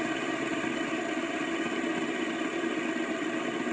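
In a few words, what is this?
fidget spinner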